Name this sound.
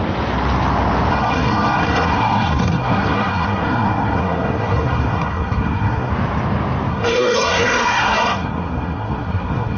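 road traffic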